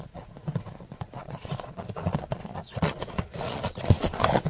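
Hands pressing and tapping along a Skoda Octavia A5's plastic under-dash trim panel: irregular small clicks and knocks, sparse at first and busier in the second half.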